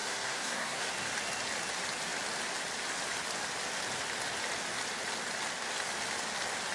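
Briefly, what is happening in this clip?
A large concert audience applauding steadily after an opera aria, with a few whistles and cheers rising above the clapping.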